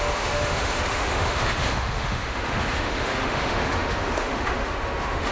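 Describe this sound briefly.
Steady wind noise on a GoPro action camera's microphone while riding a mountain bike over rough ground.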